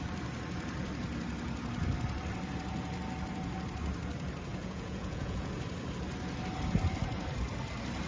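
Jaguar XJS 4.0-litre straight-six engine idling steadily, warmed up after a short drive.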